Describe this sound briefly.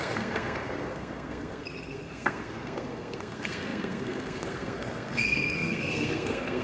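Table tennis rallies: a celluloid-type ball clicking off rubber-covered bats and the table in quick strings of strokes, with short high squeaks and voices around a large hall.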